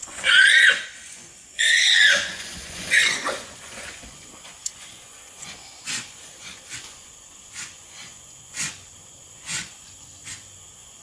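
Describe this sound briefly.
Male alpacas screaming while they fight: a series of shrill, wavering cries.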